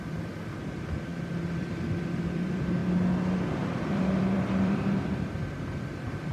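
Electric blower fans of inflatable lawn decorations running, a steady whirring hum with a thin steady whine above it. A deeper hum grows louder and shifts up in pitch partway through, then eases off.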